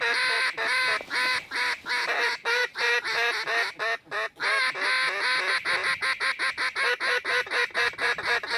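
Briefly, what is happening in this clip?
A large flock of waterfowl calling in a dense, continuous chorus of rapid overlapping calls.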